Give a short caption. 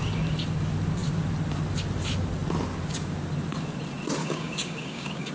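Tennis ball struck back and forth by rackets in a rally on a hard court.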